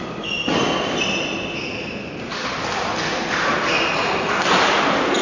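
Badminton court shoes squeaking on the hall floor, with thuds of footfalls and shuttlecock hits as a rally starts, over the echoing noise of a large sports hall.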